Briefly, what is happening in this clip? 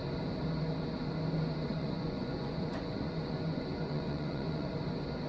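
Container freight train wagons rolling past, a steady continuous rumble of steel wheels on the rails, with a few faint clicks.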